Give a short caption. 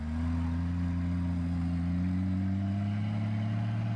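Off-road 4x4's engine working under load while the vehicle crawls up a steep muddy bank.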